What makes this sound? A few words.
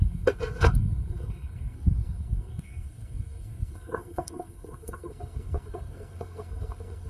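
pot lid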